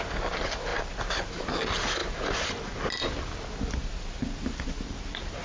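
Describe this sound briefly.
Paper towel rustling and crinkling softly as it is handled and folded.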